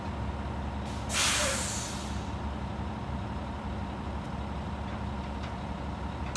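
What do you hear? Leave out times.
Front-loader garbage truck running steadily with a constant high whine.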